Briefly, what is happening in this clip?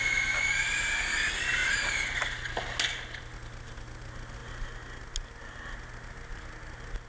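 Syma S033G coaxial RC helicopter's small electric motors and rotors whining, the pitch wavering up and down with the throttle.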